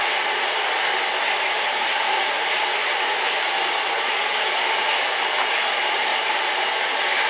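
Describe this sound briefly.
Steady, even rushing hiss that does not change.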